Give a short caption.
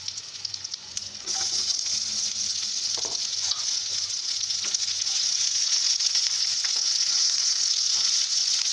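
Sliced onions sizzling in hot oil with dried red chillies and garlic in a non-stick kadai.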